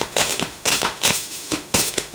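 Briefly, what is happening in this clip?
A tarot deck being shuffled by hand.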